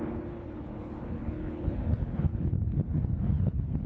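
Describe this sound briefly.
Engines of a Grumman G-73 Mallard twin-engine amphibian running as it climbs away after takeoff.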